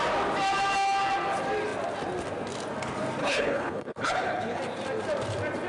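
Arena crowd of spectators shouting and cheering, many voices overlapping, with a short held tone about a second in.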